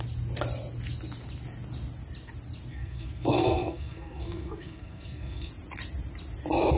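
Two brief rustling thumps in dry grass, one about halfway and one near the end, as a landed snakehead is grabbed and flops on the ground. Crickets chirr steadily throughout.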